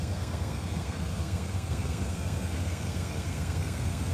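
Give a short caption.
Old tractor engine running steadily, a low hum under a wide wash of mechanical noise.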